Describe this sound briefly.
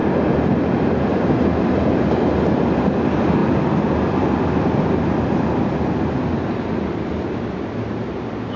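Berlin U-Bahn class D ('Dora') subway train running through an underground station.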